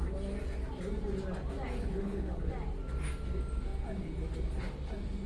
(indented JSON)
{
  "title": "Guangming Rd., Beitou - In the bank",
  "date": "2013-12-05 15:26:00",
  "description": "In the bank, Binaural recording, Zoom H6+ Soundman OKM II",
  "latitude": "25.14",
  "longitude": "121.50",
  "altitude": "21",
  "timezone": "Asia/Taipei"
}